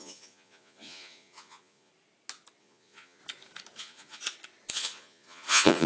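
Light plastic clicks and taps as a Beyblade top is handled and set on its launcher, then near the end a loud, quick ratcheting rattle as the ripcord is pulled and the spinning top drops into the plastic stadium.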